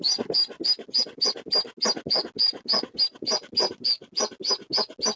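Sea Eagle foot pump worked steadily, about three to four strokes a second, each stroke a short high-pitched puff of air, inflating an inflatable kayak's side pontoon.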